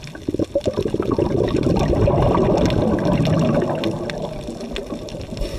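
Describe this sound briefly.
Water heard through an underwater camera.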